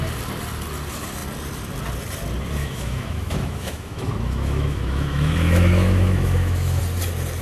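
A motor vehicle's engine running close by, a low hum that swells and rises a little about five seconds in, with a few metal clinks of a ladle against a soup pot.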